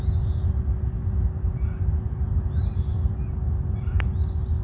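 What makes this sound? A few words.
birds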